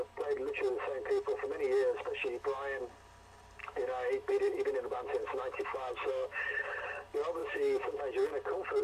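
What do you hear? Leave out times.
A person talking almost without a break, over a thin, narrow-band line like a telephone call, with a few short pauses.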